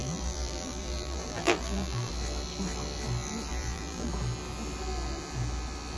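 Small cordless pet clipper buzzing steadily as it trims the fur between a cat's paw pads. One sharp click about one and a half seconds in.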